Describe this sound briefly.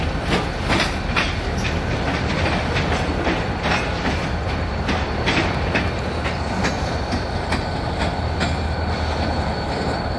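Diesel freight train rolling past close by, its wheels clicking and knocking over the rail joints under a steady low engine rumble.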